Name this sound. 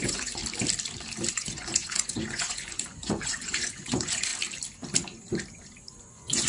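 sink tap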